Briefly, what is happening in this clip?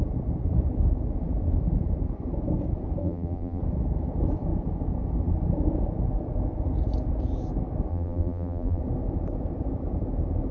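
Steady road and engine noise heard from inside a moving car: a low rumble with a few faint clicks.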